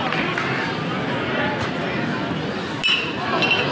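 Metal baseball bat striking the ball on a swing: a single sharp ping with a short metallic ring about three seconds in, over low stadium background noise.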